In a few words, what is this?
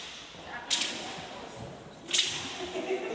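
cracks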